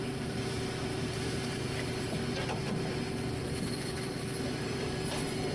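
Steady mechanical hum with a constant held tone inside the cab of a Kumamoto Electric Railway 5000 series electric railcar, with a few light clicks.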